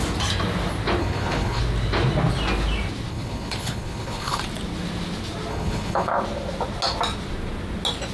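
A spoon clinking against small bowls and a metal pan as coloured agar jelly mixture is spooned out, with a few sharp clinks in the second half.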